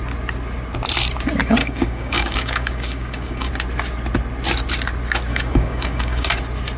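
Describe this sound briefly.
A tape runner drawn along a paper triangle, with cardstock handled and pressed on a craft mat: scattered light clicks and taps with a few short rasps.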